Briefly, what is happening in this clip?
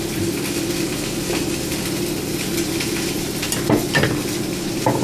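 Steak sizzling steadily in a frying pan.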